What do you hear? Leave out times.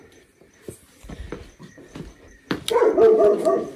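A dog barking in bouts.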